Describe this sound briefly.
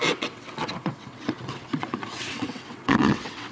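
Scattered clicks, taps and rattles of plastic trim pieces and push clips being handled and fitted.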